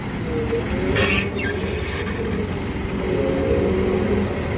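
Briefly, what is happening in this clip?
Heavy vehicle running and moving under load, with a steady mechanical whine and a few brief rattles.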